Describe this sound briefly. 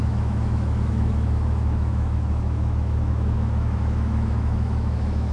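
Boat engine running steadily, heard on board as a loud, even low drone.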